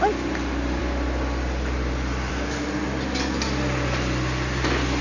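Kobelco compact tracked excavator's diesel engine running steadily, with a few faint knocks. The engine note strengthens a little about three and a half seconds in as the machine works.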